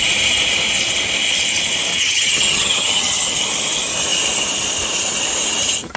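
Compressed air at about 20 psi blowing the water out of an RV's outside shower wand to winterize the fresh water lines: a steady hiss of air and water spray, the line emptying. It cuts off suddenly near the end.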